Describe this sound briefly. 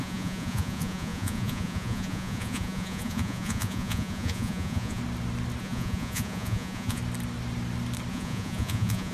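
Eastern gray squirrel gnawing and crunching food at a wooden feeder: scattered sharp clicks and cracks at irregular intervals. A steady low hum runs underneath.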